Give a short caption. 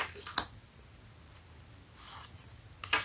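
Oracle cards being slid one by one off a hand-held deck, each card making a quick papery slide and tap.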